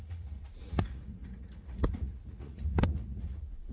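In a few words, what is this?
footsteps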